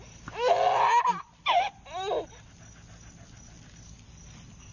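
A dog yelping and a toddler squealing with laughter in two short bursts in the first couple of seconds, as the dog plays at the water from a garden hose; then only a low steady background.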